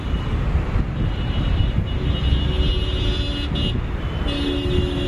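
Road traffic with a steady low rumble. A long pitched tone sounds twice over it, from about one and a half seconds in and again near the end.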